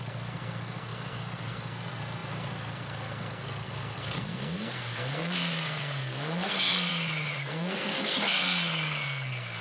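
Mitsubishi Lancer Evolution VIII's turbocharged four-cylinder engine idling steadily, then revved a few times with the throttle, its pitch rising and falling, with a rushing hiss at the top of the bigger revs. Near the end it drops back to idle.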